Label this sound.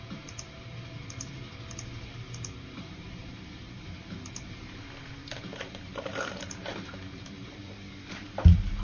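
computer keyboard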